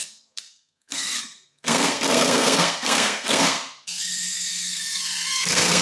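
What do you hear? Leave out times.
Cordless impact driver driving screws into kitchen cabinet units in a string of short bursts.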